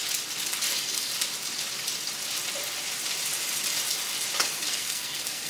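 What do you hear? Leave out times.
Breaded okra frying in hot oil in a cast-iron skillet: a steady sizzle, with a few light clicks and scrapes as the pieces are turned over with plastic tongs.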